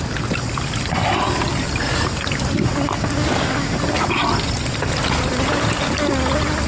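Drinking water poured from a clay jug into coconut-shell cups in short, faint trickles, with light knocks of the shells.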